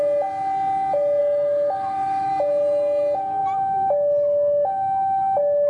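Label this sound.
level-crossing alarm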